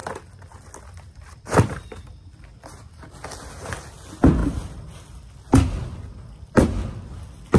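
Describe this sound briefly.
Old shed-floor particle board being broken into pieces: about six sharp cracks and thuds at uneven intervals.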